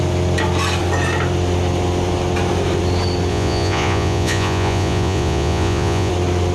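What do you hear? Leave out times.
Chicken masala being stirred in a large cooking pot.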